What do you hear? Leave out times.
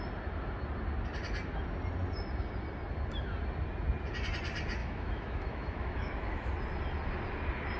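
Outdoor town ambience.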